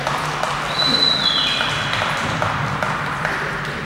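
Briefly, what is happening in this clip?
Spectator applause in an ice rink, dying away.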